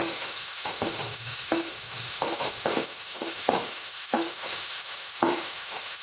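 Small onions and ginger-garlic paste sizzling in sesame oil in a metal kadai, stirred with a metal ladle that scrapes and knocks against the pan about once or twice a second. This is the sautéing stage, cooking off the raw smell of the ginger-garlic paste.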